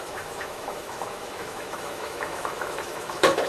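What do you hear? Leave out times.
Water with buckwheat in a frying pan heating toward the boil: a steady bubbling hiss with small pops.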